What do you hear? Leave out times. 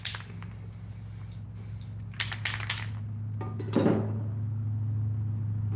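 Aerosol spray paint can being shaken.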